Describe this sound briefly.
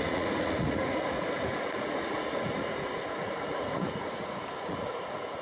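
ODEG Stadler KISS double-deck electric multiple unit pulling out of the station past the platform: wheel and running noise with a whine from the electric drive.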